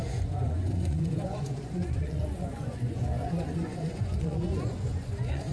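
Indistinct speech at a moderate level over a steady low background rumble.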